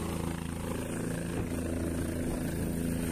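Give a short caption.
Helicopter running steadily on the pad: an even, loud engine and rotor drone made of several steady low tones.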